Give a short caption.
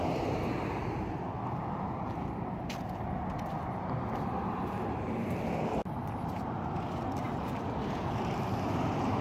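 Outdoor street traffic.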